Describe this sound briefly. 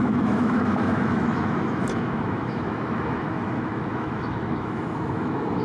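Fire engine driving past.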